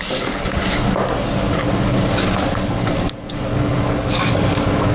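Handling noise from a handheld camera being moved: rubbing and scraping with scattered light clicks, over a steady low hum.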